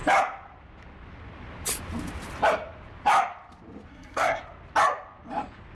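Small dog barking at a sheep: about seven short, sharp barks at uneven intervals.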